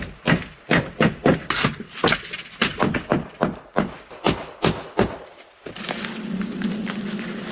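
Wood being chopped with a blade: a rapid series of sharp knocks, about three a second, stopping about five seconds in. A steady low hum with a faint hiss follows.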